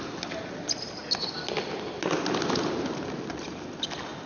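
Futsal ball being kicked and rubber-soled shoes squeaking on a sports-hall court. A run of sharp kicks about half a second apart, the loudest about two seconds in, followed by a brief rush of noise.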